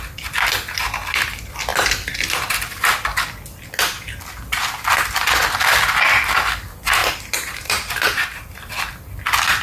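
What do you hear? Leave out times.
Two cats chewing and crunching food from a foam tray: irregular runs of short crisp crunches, with a few brief pauses.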